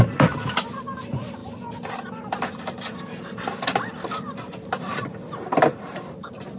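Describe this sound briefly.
Wooden tabletop easel being handled and set up on a desk: sharp wooden knocks and clacks.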